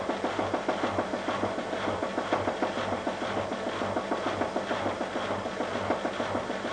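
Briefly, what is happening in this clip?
Bosch Logixx WAS32461 washing machine running late in its cycle.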